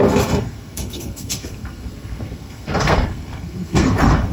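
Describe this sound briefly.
Scattered light knocks and clatters of coffee gear being handled.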